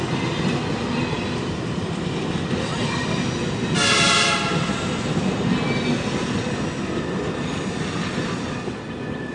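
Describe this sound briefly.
Passenger cars of a train rolling past on the rails.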